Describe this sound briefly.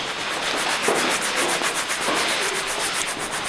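Continuous scratchy rubbing noise, with a faint murmur of voices underneath.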